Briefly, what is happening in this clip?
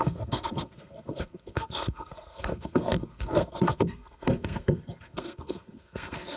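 Handling noise on a phone's microphone as the phone is moved about and fitted into a stand: irregular knocks, scrapes and rustling.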